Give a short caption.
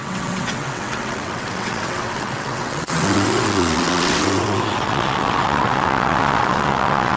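Car driving in traffic.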